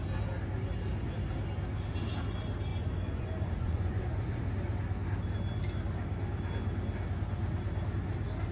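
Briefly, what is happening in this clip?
Steady low background rumble like traffic noise.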